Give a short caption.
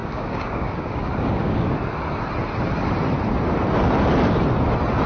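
Lake waves surging against and under shore ice in a steady noisy rush, with heavy wind rumble on the microphone.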